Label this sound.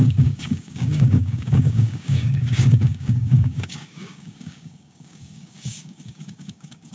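dog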